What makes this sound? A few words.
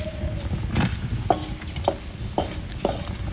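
rooster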